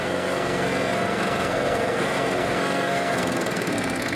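Small gasoline lawn mower engine on a home-built remote-control mower running steadily, then dropping away near the end as it winds down.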